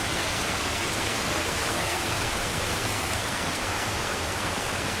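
Steady, even rush of a small creek's running water.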